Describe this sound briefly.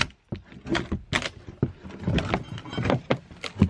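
Rotten plywood porch decking being pried up and pulled loose by hand: a steady run of irregular knocks, cracks and scrapes of wood and tools.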